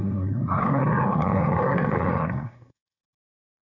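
A camel grunting: one long, low, rough call that grows louder and harsher about two-thirds of a second in and stops about three seconds in.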